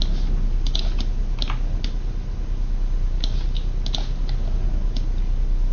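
Scattered clicks from a computer keyboard and mouse, a dozen or so at irregular intervals, over a steady low hum.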